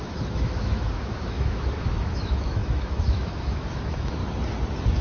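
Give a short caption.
Garden ambience.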